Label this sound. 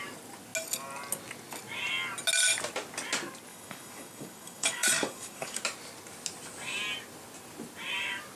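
cat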